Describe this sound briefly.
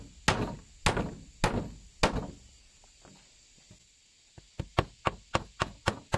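Hammer nailing wooden floorboards.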